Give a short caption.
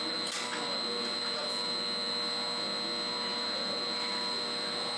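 Steady electrical hum from switchgear and transfer-switch equipment, with several steady whining tones layered over it, high and low.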